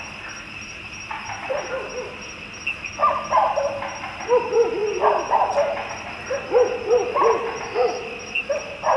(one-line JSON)
{"title": "三角崙, Yuchi Township, Nantou County - Frogs chirping and Dogs barking", "date": "2016-04-19 18:44:00", "description": "Frogs chirping, Sound of insects, Dogs barking\nZoom H2n MS+XY", "latitude": "23.93", "longitude": "120.90", "altitude": "767", "timezone": "Asia/Taipei"}